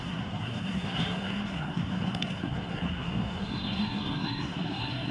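A steady low hum, like an engine running, with a few brief high calls over it and one sharp chirp about two seconds in.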